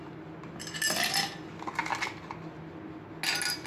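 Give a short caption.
Ice pieces dropped into drinking glasses, clinking and clattering in about four short bursts.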